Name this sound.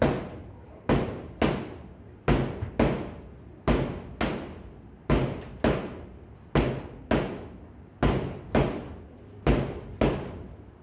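dough slapping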